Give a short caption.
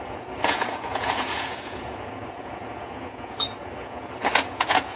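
Scattered clicks, light knocks and rustles of small items being handled on a tabletop.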